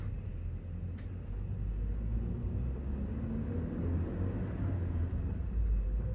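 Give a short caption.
Airport apron bus running, a steady low rumble.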